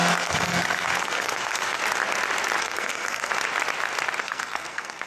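Audience applause: dense hand-clapping that takes over as a choir's held final chord breaks off, then gradually dies away.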